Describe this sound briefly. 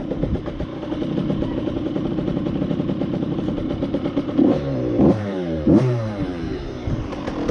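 2012 KTM SX 85's two-stroke engine revving up and down as the dirt bike is ridden over loose dirt, with several quick sharp blips of the throttle.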